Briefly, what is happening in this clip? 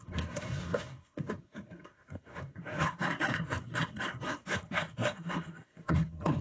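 Hands working a threaded metal pipe fitting into a hole in a plastic drum: irregular scraping, rubbing and small clicks of metal on plastic.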